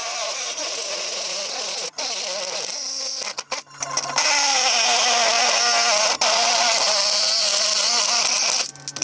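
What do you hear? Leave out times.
Ryobi reciprocating saw cutting through an aluminum golf-cart frame rail.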